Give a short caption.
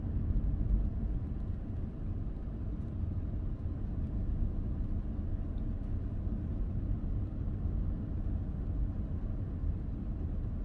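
Car driving steadily along a paved road: a constant low rumble of engine and tyre noise.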